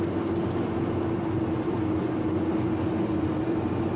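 Car cruising at highway speed, heard from inside the cabin: steady road and engine noise with a constant low hum.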